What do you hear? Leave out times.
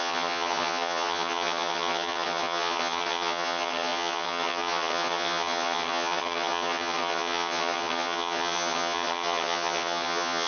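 Steady, unbroken din of a meatball processing line's machinery: wire-mesh conveyors and their drives running continuously, with a few faint steady hums held through it.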